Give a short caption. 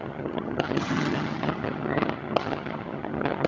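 Many fireworks going off at once.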